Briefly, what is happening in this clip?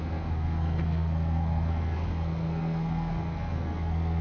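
Class 142 Pacer diesel railcar on the move, heard from inside the carriage.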